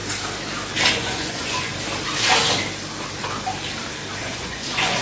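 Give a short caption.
Thick liver masala bubbling and sizzling in an aluminium pot on a gas stove, with about four short louder spurts of sizzle.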